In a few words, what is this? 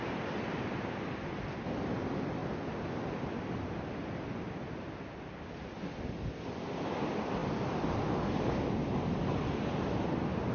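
ocean waves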